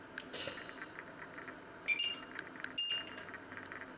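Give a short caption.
Induction cooktop's touch-control keys beeping as they are pressed: six short, high beeps at uneven intervals, confirming the power level and timer being set.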